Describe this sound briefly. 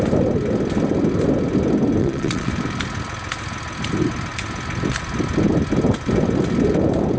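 Siromer (Jinma) compact diesel tractor idling steadily.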